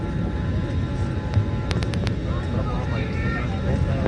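Steady low rumble of an airliner's cabin noise while the plane stands at the gate, with a quick run of sharp clicks about two seconds in.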